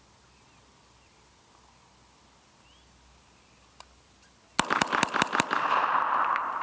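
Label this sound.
carbine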